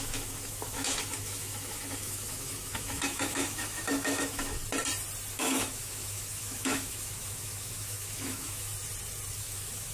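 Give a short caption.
Vegetables being tipped into a pressure cooker and stirred with a spoon, which knocks and scrapes against the metal pot.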